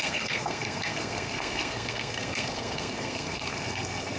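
Chicken and onion tagine simmering in its sauce: a steady faint sizzle. A few light clicks sound over it, the sharpest about two and a half seconds in.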